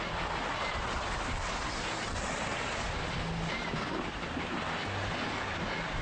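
Wind rushing and buffeting over an action camera's microphone on an open ski slope, with a few short knocks. A low steady hum comes in about halfway through.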